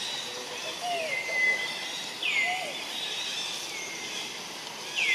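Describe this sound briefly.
A bird calling over and over, faintly.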